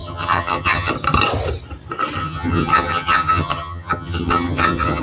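A hand-held can opener cutting around the rim of a tin can, the can turned a little between cuts. The metal scrapes in a run of short, irregular strokes with small clicks.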